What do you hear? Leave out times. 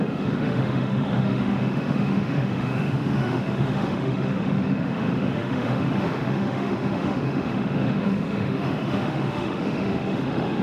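An R62A subway car heard from inside while running at speed on an elevated track: steady wheel and rail noise under a low motor hum, with some clickety-clack over the rail joints.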